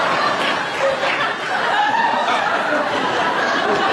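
Studio audience laughing, a sustained wave of laughter after a punchline.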